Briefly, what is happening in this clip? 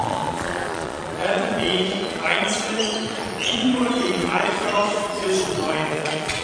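Table tennis balls clicking against bats and tables in a sports hall.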